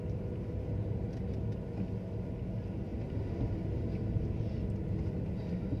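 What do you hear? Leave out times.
Steady low rumble of a car's engine and tyres heard from inside the cabin while it drives.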